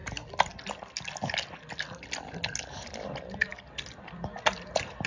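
Dog eating a bowl of dried-pollack soup: irregular wet lapping and chewing with sharp little clicks and smacks.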